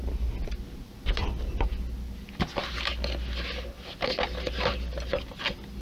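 Handling noise as a ceramic plate is taken out of its round box among the dividers: scattered light clicks and knocks, with brief rustling around the middle.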